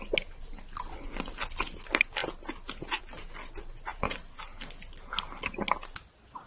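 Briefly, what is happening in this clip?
Close-miked sticky sounds of strawberry mochi being handled, pulled apart and eaten.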